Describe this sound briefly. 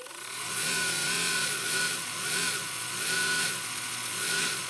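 Baby Lock Enterprise ten-needle embroidery machine starting up and stitching satin-stitch lettering.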